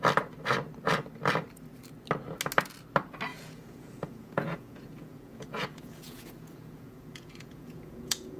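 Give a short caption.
Screwdriver working the small screws out of the back of a brass dimple lock cylinder to free its cam plate: metal scratching and rubbing.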